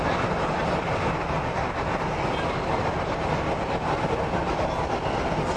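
Korean-built MTR East Rail Line electric train heard from inside the carriage while running through the tunnel toward Admiralty: a steady rumble and rush of wheels on rail.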